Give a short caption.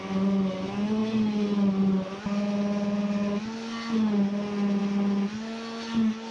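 Hand-held electric sander running against body filler on a sheet-steel cabinet panel.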